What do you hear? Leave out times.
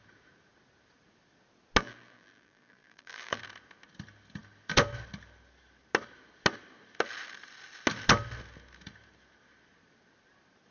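Fireworks display: aerial shells bursting in a series of sharp bangs at irregular intervals, some in quick clusters, each with a short echoing tail.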